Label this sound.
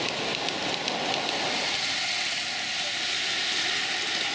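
miniature train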